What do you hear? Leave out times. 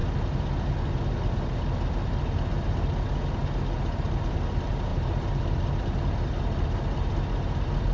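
A heavy engine running steadily, a continuous low drone.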